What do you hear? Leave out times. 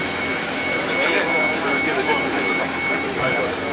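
Indistinct voices over a steady mechanical hum with a constant high-pitched whine, the background of an airfield apron.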